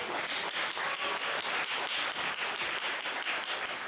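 Theatre audience applauding, the clapping starting suddenly and going on steadily.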